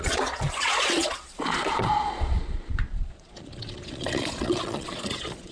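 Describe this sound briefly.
Spring water running and splashing steadily.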